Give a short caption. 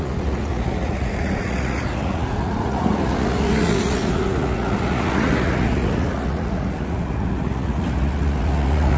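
Road traffic on a busy main highway.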